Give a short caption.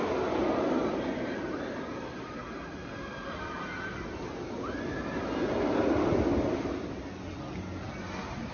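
Steel launched shuttle roller coaster, Mr. Freeze: Reverse Blast, its train rumbling along the track in repeated swells as it runs back and forth over the course.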